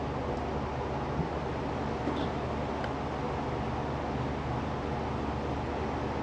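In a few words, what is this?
light fixture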